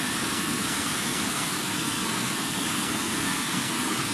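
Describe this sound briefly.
Automatic rollover car wash machine running: a steady hiss of water spray and rotating brushes on a car, over a low, steady hum from the machine's motors.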